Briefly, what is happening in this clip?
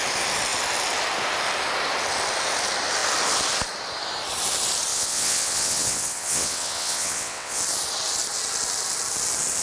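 Foam cannon spraying thick car shampoo foam: a steady hiss of spray.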